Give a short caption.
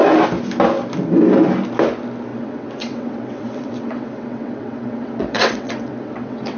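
A cordless drill-driver runs in two short bursts, backing screws out of a laptop's plastic bottom case.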